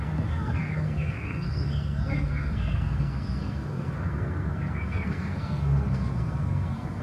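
Small birds chirping and singing in short, scattered calls over a steady low rumble.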